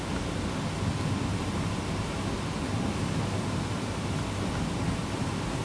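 Steady rushing rumble of a moving TrenItalia passenger train, heard from inside the carriage: running noise of wheels on rails and air past the body, with no distinct clicks or pitch changes.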